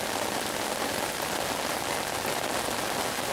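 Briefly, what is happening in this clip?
Heavy rain falling.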